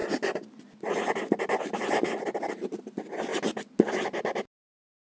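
A pen scratching across paper in long drawing strokes, with a short pause about half a second in, before it cuts off suddenly about four and a half seconds in.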